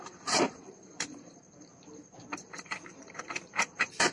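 Soaked split chana dal being stirred by hand in a steel strainer: irregular clicks and taps of the damp lentils against the metal, with one louder knock about half a second in and a quicker cluster near the end.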